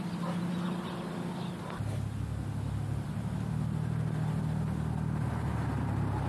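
Steady low hum of a motor or engine running. It grows louder and deeper about one and a half seconds in, then holds steady.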